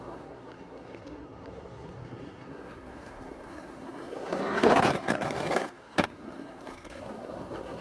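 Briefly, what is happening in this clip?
Skateboard wheels rolling on pavement.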